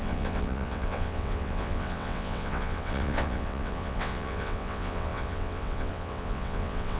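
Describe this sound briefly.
1995 Deve Schindler hydraulic elevator car travelling down, with a steady low rumble throughout.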